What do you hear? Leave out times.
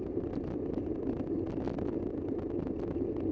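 A vehicle driving on the road: a steady rumble of engine and road noise.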